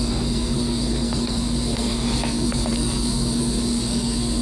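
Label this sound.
insects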